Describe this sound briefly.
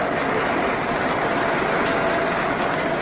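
Heavy rain and wind against a window pane: a steady rush with scattered light taps of drops on the glass. A faint steady hum runs underneath.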